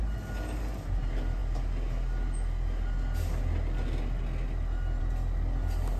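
School bus engine running with a heavy, steady low rumble. A faint short beep repeats about once a second, like a reversing alarm.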